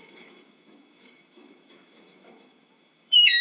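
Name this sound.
parakeet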